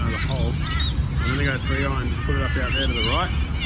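Birds calling over and over, a string of short, harsh calls that rise and fall in pitch, over a steady low rumble.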